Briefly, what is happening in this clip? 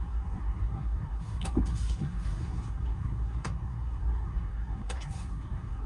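DAF XF truck's diesel engine running, heard from inside the cab as a steady low rumble, with a few sharp clicks or knocks now and then.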